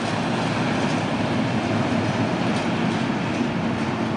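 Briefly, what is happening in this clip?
Diesel locomotive running past at close range hauling tank wagons: a steady engine drone.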